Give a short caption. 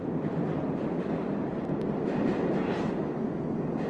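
Steady rumbling noise like a passing vehicle.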